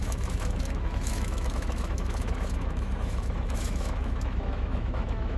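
Steady low rumble inside a parked vehicle's cab, with rain pattering on the roof and windows.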